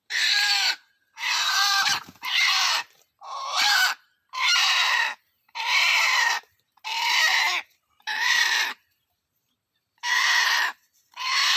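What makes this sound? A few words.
junglefowl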